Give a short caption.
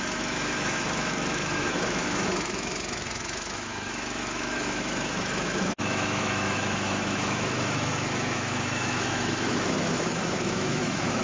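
Small petrol engine of a MARKO walk-behind tiller running steadily under load, driving a belt-driven snow-thrower attachment that is throwing snow.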